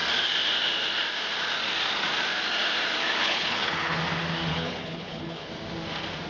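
Arrma Kraton 6S RC car's brushless motor whining at speed while its hard 3D-printed plastic drift wheels slide and scrub across concrete. The whine is high and steady, with a lower hum showing in the second half as the car runs off into the distance.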